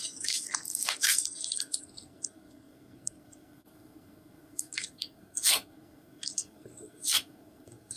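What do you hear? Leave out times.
Glittery slime being kneaded and squeezed by hand: a dense run of wet clicks, crackles and pops.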